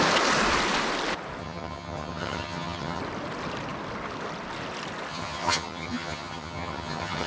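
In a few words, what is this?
waves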